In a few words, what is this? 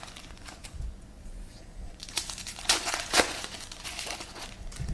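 foil wrapper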